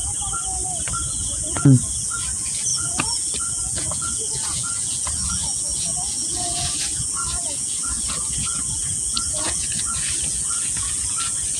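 Rural riverbank ambience: a steady high drone of crickets or other insects with short bird chirps repeating every fraction of a second. A single brief, loud falling sound stands out about two seconds in.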